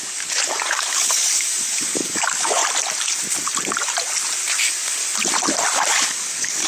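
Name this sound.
kayak paddle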